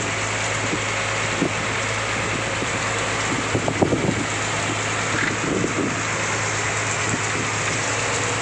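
Heavy rain pouring down at sea, a dense even hiss, over the steady low hum of the fishing boat's engine under way. A few short low thuds break through now and then.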